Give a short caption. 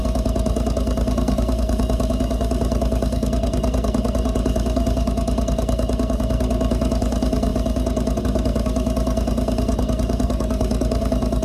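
Pump running steadily, recorded by a microphone inside the box with it: a loud, constant hum with a fast, even pulse and no change throughout.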